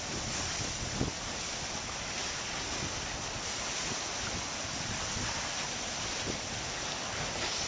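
Broken river ice drifting past in a packed flow: a steady hiss of ice and water, with a few faint knocks. Wind rumbles on the microphone.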